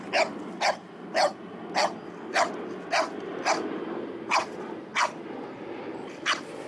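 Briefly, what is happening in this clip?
French bulldog barking repeatedly at a cat.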